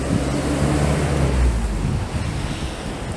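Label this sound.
rumble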